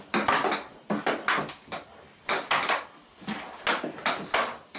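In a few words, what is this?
dishes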